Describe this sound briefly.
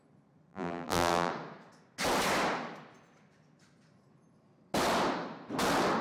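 Semi-automatic pistol shots fired one at a time, about a dozen in all, each trailing a long echo in an indoor range.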